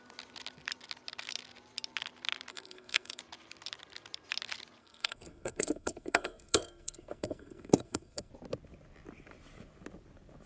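Irregular small metallic clicks and clinks of a hand tool, nuts and washers as the wire connections on an ATV's starter relay terminals are fitted and tightened. A faint steady hum stops about four and a half seconds in.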